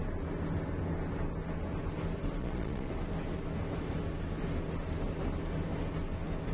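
Old Scania-Vabis truck's diesel engine running steadily under way, heard from inside the cab together with road noise.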